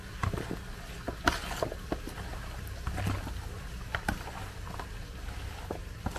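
Wooden spoon stirring chillies, carrot sticks and shallots coated in a thick spice paste in a plastic basin: irregular soft clicks and knocks as the vegetables are turned over, over a low steady hum.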